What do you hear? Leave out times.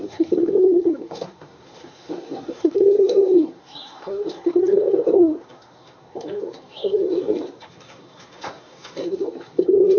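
Pouter pigeon cock cooing over and over in a bow-coo display.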